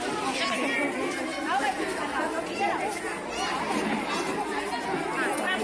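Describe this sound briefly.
Crowd chatter: many overlapping voices of a small group of people talking at once.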